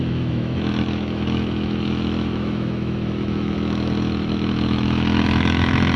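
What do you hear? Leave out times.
Motorcycle engine at track speed, recorded on board with wind rush.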